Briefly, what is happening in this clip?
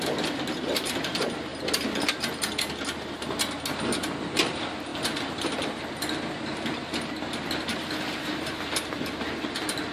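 Swamp buggy driving along a bumpy dirt trail: its engine running steadily under a constant clatter and rattle of the open vehicle's frame.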